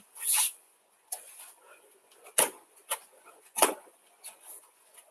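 Bare feet thudding on judo mats during hopping uchi-mata entries with a throwing dummy. The thuds are scattered and soft, the two loudest about halfway through and a second later, with faint scuffs and rustles between.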